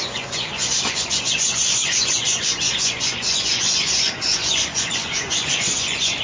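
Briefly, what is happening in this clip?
Birds chirping repeatedly.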